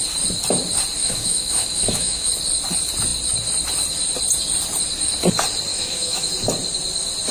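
Hands kneading a soft flour dough in a bowl: soft, irregular knocks as the dough is pressed and turned against the bowl, a little more than one a second. A steady high-pitched tone sounds underneath.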